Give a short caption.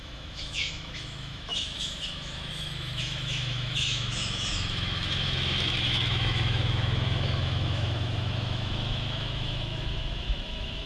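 Outdoor ambience.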